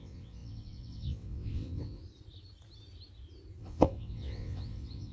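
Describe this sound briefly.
Small birds chirping and singing off and on over a low outdoor rumble.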